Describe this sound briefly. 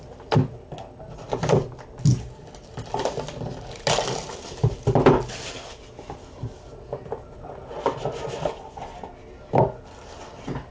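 A cardboard hobby box of 2020 Leaf Metal Draft football cards and its contents being handled on a table: scattered knocks and taps.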